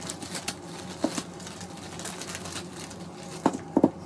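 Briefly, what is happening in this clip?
Light clicks, taps and rustles of gloved hands handling plastic cups and craft tools on a table, over a steady low hum.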